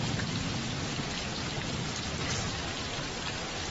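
Steady rain falling, with faint scattered drop ticks: a rain background track.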